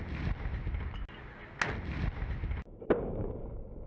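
Ceremonial Iftar cannon firing, the shot that signals sunset and the end of the day's Ramadan fast. Three sharp bangs about a second and a half apart, the last, about three seconds in, the loudest.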